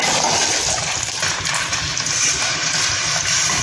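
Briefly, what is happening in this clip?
Thick potato curry sizzling faintly in a clay pot as a metal spoon stirs it, with a few louder strokes of the spoon against the pot.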